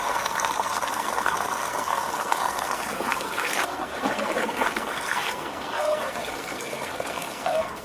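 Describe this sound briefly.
Water running from a garden hose into a large plastic tote, filling it steadily; the water lands on rabbit manure to make manure tea.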